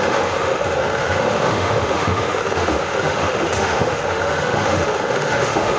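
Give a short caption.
Two Beyblade Burst spinning tops whirring and scraping steadily across a clear plastic stadium floor, with a few faint clicks.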